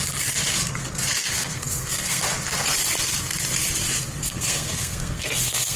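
Footsteps crunching and rustling through dry leaf litter and grass, an irregular series of crackling rustles.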